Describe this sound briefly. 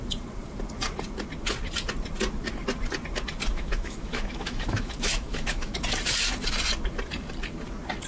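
Close-miked eating of gimbap: chewing with many small wet mouth clicks, with chopsticks and the aluminium foil under the rolls rustling now and then, over a low steady hum.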